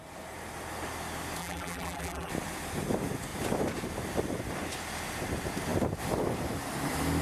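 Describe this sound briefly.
GWR Class 165 Thames Turbo diesel multiple unit at the platform, its underfloor diesel engines droning steadily with a faint high whine above.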